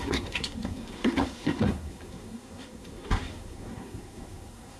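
A run of handling knocks and clicks in a kitchen, as of a cupboard or drawer being shut and a small cup picked up. The loudest knocks come just under two seconds in, with one sharp knock a little after three seconds.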